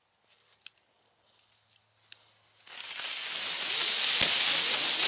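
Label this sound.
ground spinner firework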